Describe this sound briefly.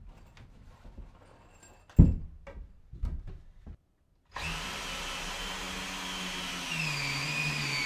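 Wooden knocks and thumps as a stud is handled against a log wall.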